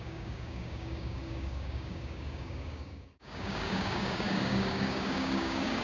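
A low steady rumble for about three and a half seconds, then, after a sudden brief drop, heavy rain pouring down hard: a loud, dense, even rush of noise.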